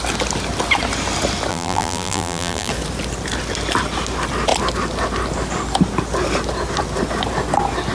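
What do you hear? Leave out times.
A German Shepherd chewing a piece of apple: faint, scattered crunches and sharp clicks of the bite, a few of them louder.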